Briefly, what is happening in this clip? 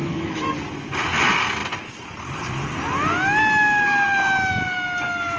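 Forest-service fire tanker truck driving past, its engine revving up and down.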